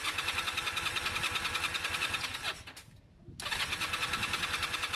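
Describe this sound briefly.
Honda CB250 parallel-twin engine cranked over on the starter with both spark plugs removed, during a compression test at wide-open throttle.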